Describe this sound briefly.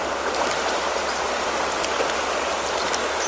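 River water flowing steadily: an even, unbroken rush of current.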